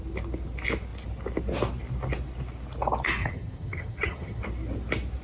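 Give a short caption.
A person biting into a chicken tender and chewing it: faint, irregular chewing and mouth sounds, a few louder than the rest.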